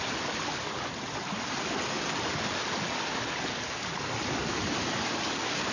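Small surf waves washing in over a shallow beach, with water sloshing around wading legs; a little louder from about four seconds in.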